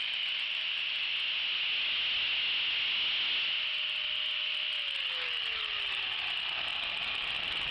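Electric sanding machine shaping a purpleheart wood knife handle, with a steady motor hum and a loud hiss. About five seconds in, the hum slides down in pitch as the motor coasts down after being switched off.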